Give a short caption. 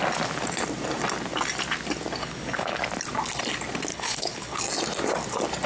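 Close-miked eating of a nori-wrapped rice ball (onigiri): bites and chewing with many small, irregular crunches and crackles of the seaweed sheet.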